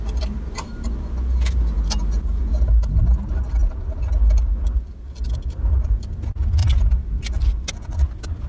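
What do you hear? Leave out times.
Light handling sounds of bowstring strands being laid around a string-making jig: scattered faint ticks and rubbing over a steady low hum.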